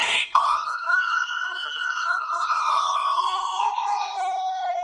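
A siren wailing: one tone rises for about a second and a half, then falls slowly for several seconds. A short cry or voice is heard just before the wail begins.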